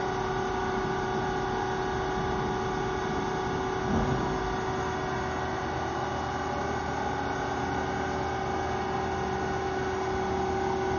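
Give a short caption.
Spindle of a Milltronics Partner VM24 CNC vertical machining center (Cat-40 taper) spinning up, running at a steady speed with a steady whine.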